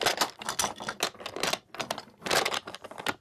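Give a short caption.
Toy trains and track pieces being handled and pushed about on a toy railway layout. There is quick, irregular clattering, scraping and clicking.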